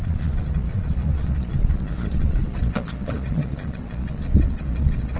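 Small boat outboard motor running at low idle as the boat is driven up onto its trailer, a steady low rumble. A few light knocks about three seconds in.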